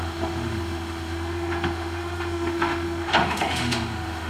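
Cat 315C excavator's diesel engine running steadily with a constant hum. A few clanks and rattles come about one and a half seconds in, and a louder cluster comes about three seconds in, as the bucket works over the dump truck bed.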